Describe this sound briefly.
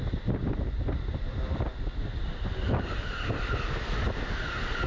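Commuter train running, heard from inside the carriage: a steady low rumble with rapid knocking of the wheels over the rails.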